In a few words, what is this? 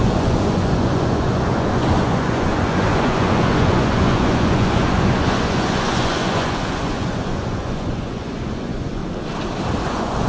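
ocean waves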